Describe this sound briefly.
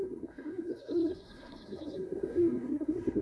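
A flock of Hünkari domestic pigeons cooing over and over with low, rolling coos.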